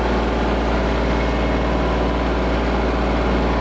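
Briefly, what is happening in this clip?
Compact tractor engine running steadily under load, driving a PTO-powered WG24 stump grinder whose spinning 24-inch flywheel is chewing into a cedar stump.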